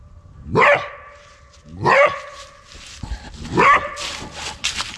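A trapped coyote barking three times, a second or so apart, each a short, harsh bark with a lingering ring. Softer scuffing and clicks follow in the last second or so.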